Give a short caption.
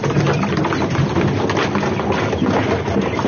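A cage of quail: soft, low bird calls over many small, scattered clicks.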